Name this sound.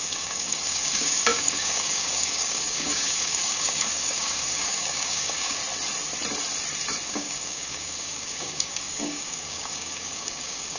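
frying food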